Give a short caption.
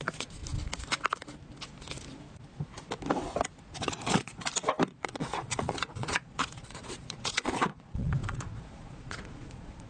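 Stacks of small paper packets being shuffled and sorted by hand, rustling and crinkling with many light clicks. A few soft thumps come between them.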